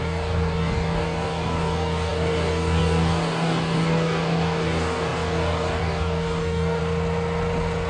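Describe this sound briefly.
Ventrac 4500Y compact tractor's Yanmar diesel engine running at a steady speed while the tractor pushes snow with its front blade.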